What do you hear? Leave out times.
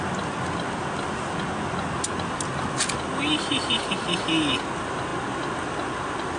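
Steady road and engine noise heard from inside a moving car's cabin.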